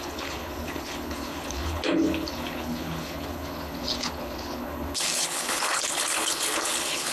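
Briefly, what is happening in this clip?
Water sloshing and splashing in a plastic basin as gloved hands squeeze and knead wet clothes soaking in bleach solution, in irregular bursts of wet squelching.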